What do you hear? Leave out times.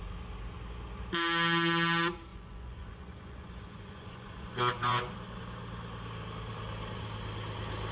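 Old vehicles' horns sounding over steady engine noise.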